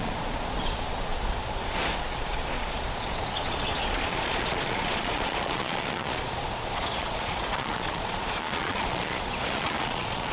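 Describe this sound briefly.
Large cabin-tent fabric rustling and swishing as it is lifted and folded over, with about five louder swishes over a steady outdoor background hiss.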